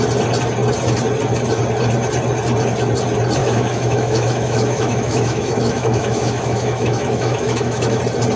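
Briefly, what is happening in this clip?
Steady low hum with an even hiss, unchanging throughout: continuous background machine noise.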